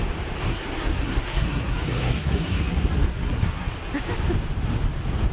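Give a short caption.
Ocean surf crashing and surging over rocks, with wind buffeting the microphone in a low rumble.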